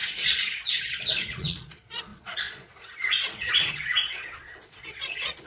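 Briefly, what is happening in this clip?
Zebra finches calling.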